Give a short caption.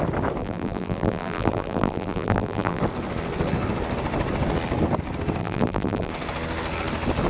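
Robinson R66 turbine helicopter close by, hovering just above the ground and setting down on a grass field, its rotor and turbine engine running at a steady, loud level throughout.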